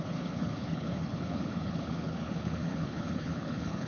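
Yanmar rice combine harvester running steadily under load as it harvests rice, a constant engine drone with a low hum.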